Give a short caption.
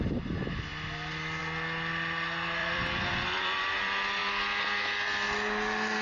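Ski-Doo Summit 800R two-stroke snowmobile engine running under throttle.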